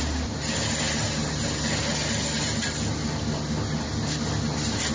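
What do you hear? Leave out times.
Steady hum of factory machinery.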